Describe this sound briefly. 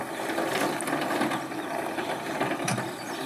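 A lawn-mower-based off-road machine being towed over grass with its engine off, its wheels and running gear giving a steady fast clicking rattle.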